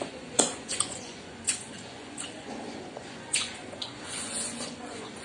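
Close-up eating sounds: wet chewing and a noodle slurp around four seconds in, with a few sharp clicks of metal forks against plates.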